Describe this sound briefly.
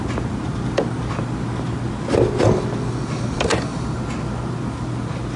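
Scattered short clicks and light knocks from handling a removed Mercedes W124 instrument cluster and its circuit board.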